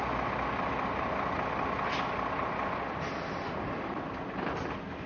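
Articulated truck driving away, its engine sound slowly fading as it moves off.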